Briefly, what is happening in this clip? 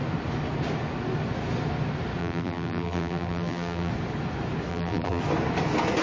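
Steady mechanical hum and rumble of commercial bakery machinery and ventilation.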